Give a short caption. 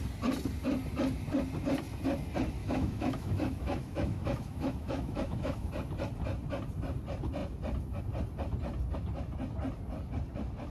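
Narrow-gauge 0-4-2 saddle tank steam locomotive (Corris Railway No. 3, Sir Haydn) chuffing hard as it pulls away from a standstill over a steady steam hiss.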